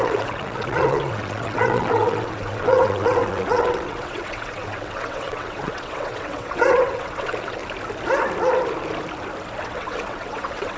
Walhain, Belgique - A dog and a river
Sound of the Nil river and a dog barking.